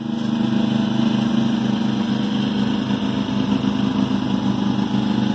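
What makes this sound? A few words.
engine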